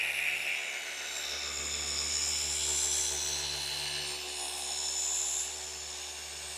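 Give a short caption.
Flex FX3331 24V cordless gear-driven orbital polisher running with its pad buffing car paint.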